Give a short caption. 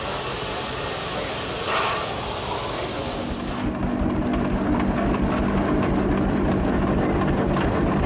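Steam hissing steadily.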